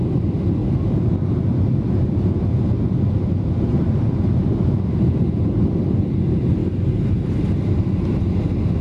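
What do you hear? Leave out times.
Cabin noise of a Boeing 737-800 landing, heard from a window seat over the wing: a loud, steady rumble of engines and airflow.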